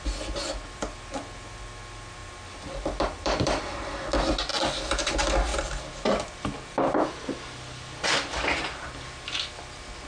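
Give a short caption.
Irregular scraping strokes of a hand tool shaping a knife's wooden handle scales.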